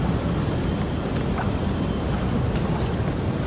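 Steady outdoor background noise: a low rumble under a constant high-pitched whine.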